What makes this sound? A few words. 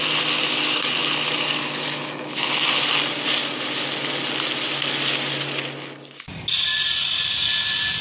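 water tap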